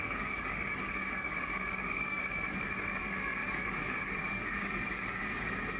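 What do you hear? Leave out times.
Allis Chalmers 670T 426-cubic-inch turbocharged diesel in a 100 kW generator set, running steadily just after a cold start, with a steady high whine over the engine. The engine is still clearing water after being submerged.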